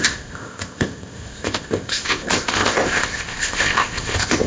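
Paper bills and a plastic cash envelope rustling and crinkling as a stack of bills is handled, in faint scattered rustles and small clicks, the sharpest about two and a half seconds in.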